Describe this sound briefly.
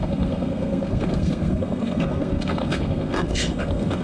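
Steady low rumble with many scattered sharp clicks and taps as a large pufferfish is handled in a mesh landing net on a wooden boat.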